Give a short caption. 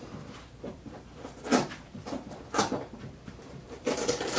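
Handling noise from unpacking a camera-kit soft case and its plastic-wrapped contents: three bursts of rustling and scraping.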